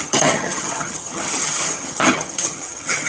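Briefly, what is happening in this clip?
A cardboard shipping box being opened by hand: cardboard flaps and packing crackling and rustling in several short, sharp bursts.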